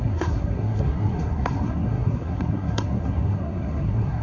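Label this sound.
tennis ball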